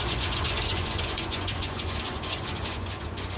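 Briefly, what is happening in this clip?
Tractor-driven Foley Belsaw M-14 circle sawmill.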